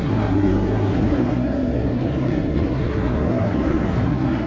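Dirt bike engine running hard, heard from on board. Its pitch holds high and then drops and climbs back several times as the throttle is rolled off and on or gears change, over a low wind and chassis rumble.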